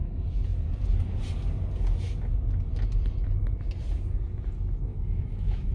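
Low, steady rumble of a car's engine and tyres heard from inside the cabin as it drives slowly.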